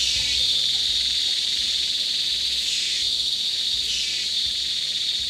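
Tropical rainforest insect chorus: a steady high-pitched drone that swells louder for a moment about three times.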